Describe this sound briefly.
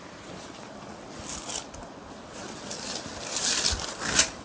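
Rustling and swishing of a lightweight brasso-print saree as the fabric is unfolded, lifted and folded by hand, in several short bursts.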